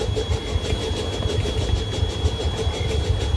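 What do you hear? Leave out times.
Locomotive running steadily while pulling a train along the track, its engine sound mixed with the low rumble of the wheels on the rails.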